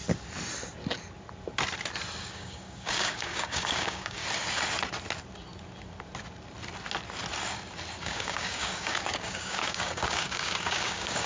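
Irregular clicks, taps and rustling, sparse at first and denser from about three seconds in, over a steady low hum.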